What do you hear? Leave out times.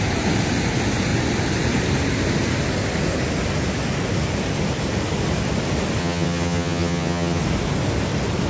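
Waterfall's rushing water: a steady, loud, even rush of noise.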